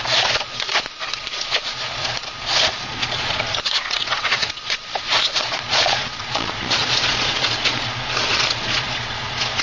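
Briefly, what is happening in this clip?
Paper and plastic wrappers crinkling and crackling as they are crushed in a Lego-brick compactor, with irregular clicks and snaps of the plastic bricks and mechanism.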